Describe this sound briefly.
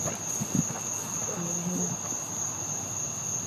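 A steady, high-pitched chorus of insects, likely crickets, trilling without a break.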